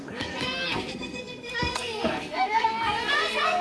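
Overlapping high-pitched shouting and yelling from wrestlers and fans at a women's pro wrestling match, with a single sharp smack about two seconds in.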